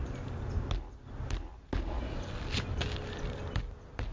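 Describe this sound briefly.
Hammer driving roofing nails through new asphalt shingles into the roof deck: about ten sharp blows, unevenly spaced.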